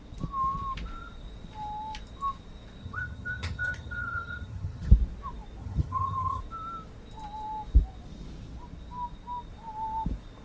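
A person whistling a short tune, a string of held notes hopping up and down. A few dull thumps from handling the camera and card boxes come through, the loudest about five and seven and a half seconds in.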